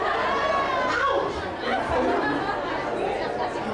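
Indistinct talking and chatter from several voices in a large, echoing club room.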